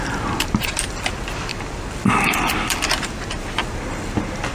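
Spring-loaded test hook clips clicking and rattling as they are unhooked from a small electrolytic capacitor's leads: a few light, scattered clicks, the loudest about two seconds in.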